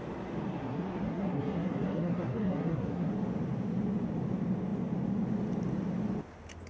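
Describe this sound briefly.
Z 23500 (TER 2N PG) double-deck electric multiple unit passing, a steady rumble of wheels on rail.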